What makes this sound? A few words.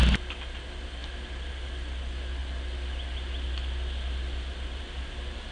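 diesel locomotive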